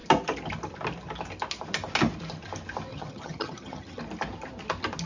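Wooden chopsticks beating eggs in a stainless steel bowl: quick, irregular clicks of the sticks against the metal.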